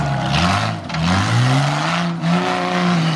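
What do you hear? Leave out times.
1999 Jeep Cherokee's engine revving hard as the truck crawls over a course of logs.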